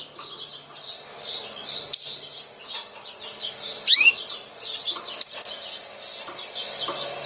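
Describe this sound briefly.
Female canary calling.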